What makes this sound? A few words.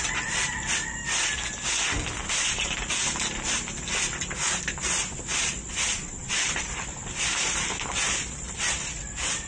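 broom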